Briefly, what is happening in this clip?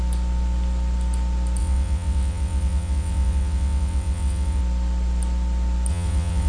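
Steady low electrical hum, with faint, scattered computer mouse clicks.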